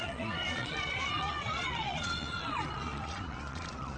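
Several voices from the players and spectators calling out and cheering at once, some in long rising and falling shouts, over a steady low rumble.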